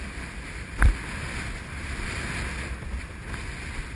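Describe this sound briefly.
Wind rushing over the microphone and water hissing past an Exocet Xwave windsurf board planing through chop.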